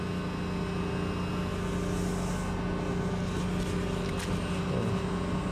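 Electric heat gun running steadily: a blower-motor hum with rushing air, used to heat-weld polyethylene foam blocks. A brief high hiss about two seconds in and a light click a little past the middle.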